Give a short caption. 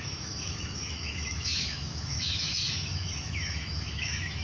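Steady high insect buzzing.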